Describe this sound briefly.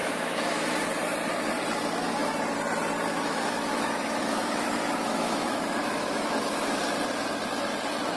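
Deutz-Fahr tractor's diesel engine running steadily under heavy load as it hauls a loaded trolley, hard enough that its front wheels are lifted off the ground.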